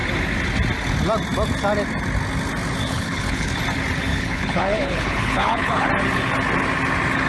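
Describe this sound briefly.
Engine of an earthmoving machine running steadily as it works.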